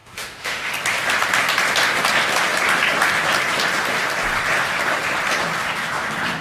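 Congregation applauding. The clapping swells up about half a second in, holds steady, and dies away near the end.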